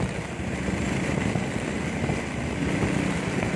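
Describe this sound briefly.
Small motorcycle engine running while riding along a road, its pitch shifting up and down with speed, over a steady rush of road noise.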